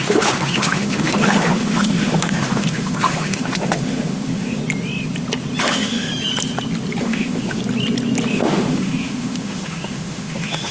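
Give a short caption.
Water sloshing and splashing steadily, broken by a handful of sharper splashes.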